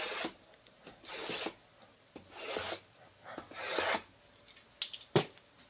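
Shrink-wrapped cardboard trading-card boxes sliding against one another: four short swishes about a second and a half apart, then a couple of clicks and a sharp knock near the end.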